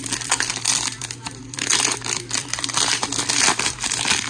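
A foil trading-card pack wrapper is being crinkled and torn open by hand, giving a dense, irregular run of crackles and rustles.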